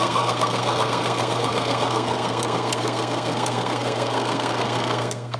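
Electric sewing machine stitching fabric at a steady speed, the needle's rapid even rhythm running until it stops near the end.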